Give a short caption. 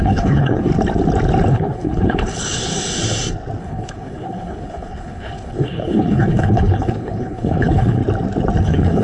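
Scuba breathing heard underwater through a camera housing.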